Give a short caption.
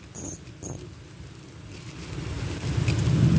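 Fishing reel's drag buzzing in about six short, high-pitched bursts as a hooked fish pulls line against a drag that was left unset.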